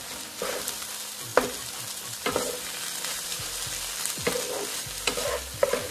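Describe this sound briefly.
Crab meat filling sizzling in a frying pan with a steady hiss, stirred with a wooden spatula that scrapes and knocks against the pan now and then.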